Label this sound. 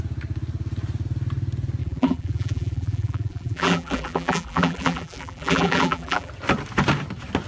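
motor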